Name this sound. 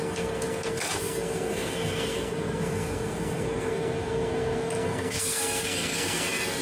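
paper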